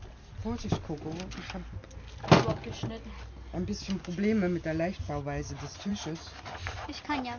gotha, kjz big palais, im pavillon - donnerbuddys basteln
im außenpavillon am kinder- und jugendzentrum big palais beim basteln mit kleinen kindern. wir basteln donnerbuddys (zum film ted). kinderstimmen, betreuer, verkehr, passanten.
Gotha, Germany, 9 August, ~16:00